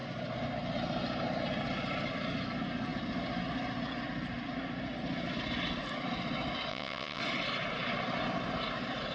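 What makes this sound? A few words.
diesel locomotive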